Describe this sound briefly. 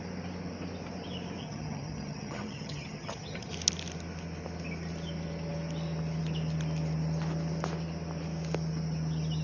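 Outdoor ambience: a steady low hum under faint, scattered short chirps of wildlife.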